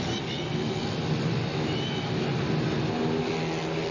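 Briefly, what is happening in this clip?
Several 130cc racing automatic-scooter engines running together, their overlapping tones shifting in pitch as the bikes ride along the track.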